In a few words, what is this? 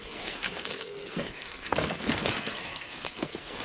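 rustling leaves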